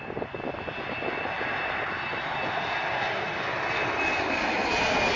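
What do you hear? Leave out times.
Embraer 190's two GE CF34 turbofans at takeoff power as the jet climbs out and passes overhead.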